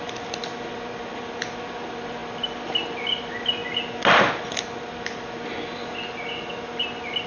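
Two short runs of faint high chirps, like small birds, over a quiet room. A few light clicks, and one sharp loud click with a short tail about halfway through.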